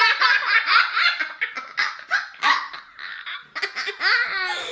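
Two young girls laughing hard together in rapid bursts, easing off briefly about three seconds in and then picking up again.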